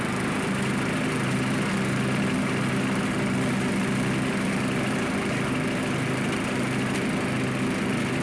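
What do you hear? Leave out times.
1989 Murray rear-engine riding mower running steadily at cutting speed while mowing and bagging leaves, a constant even engine hum.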